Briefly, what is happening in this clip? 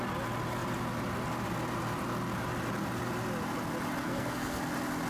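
Small boat's outboard motor running steadily at cruising speed, with water rushing in its wake.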